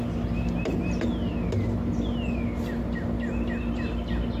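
Birds calling: short repeated chirps and a couple of descending whistled notes, over a steady low hum. Three sharp clicks in the first two seconds as a steel square is set against the jigsaw's blade and shoe.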